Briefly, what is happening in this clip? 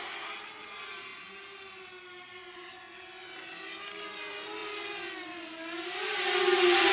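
Walkera F210 FPV racing quadcopter buzzing in flight, its motor-and-propeller pitch wavering with the throttle.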